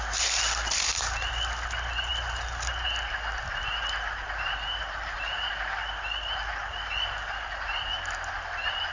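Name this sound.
frogs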